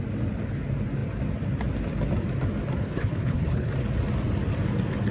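Model diesel locomotive and a string of freight cars rolling past on model track: a steady rumble of wheels and motor, with many small clicks from the wheels and rail joints.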